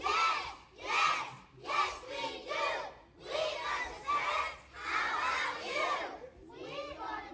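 A large group of young children chanting and shouting together in unison, in loud bursts about once a second.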